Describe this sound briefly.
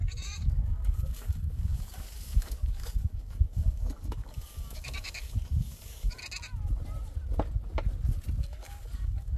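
Livestock bleating.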